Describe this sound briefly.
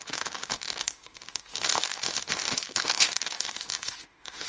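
Foil trading-card pack wrapper being torn open and crinkled by hand.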